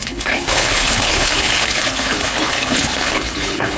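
Food sizzling in a hot frying pan, the hiss swelling about half a second in and easing off after, with several sharp clicks and taps through it.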